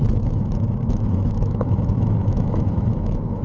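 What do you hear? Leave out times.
Wind rushing over a mounted camera's microphone, with steady road noise from riding along a street.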